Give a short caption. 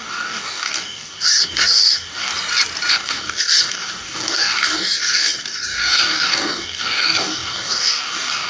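Scale RC crawler trucks' electric motors and geared drivetrains running at crawling speed as they climb a rock ledge, the whine rising and falling.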